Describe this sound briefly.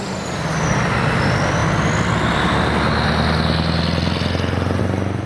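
Classic heavy-truck diesel engines, Scania 143M V8s and a Volvo F16 on open exhaust pipes, pulling away under load.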